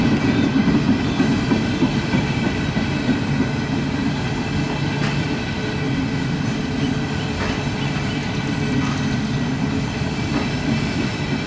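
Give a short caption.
Freight cars of a passing CSX mixed manifest train rolling by close: a steady rumble of steel wheels on the rails, with faint high ringing tones and occasional clicks.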